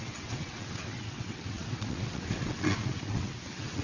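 Twig-fuelled wood fire in a small flat-pack stove burning under a pan: a faint low rush of flames with a few light crackles.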